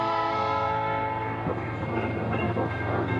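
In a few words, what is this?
train horn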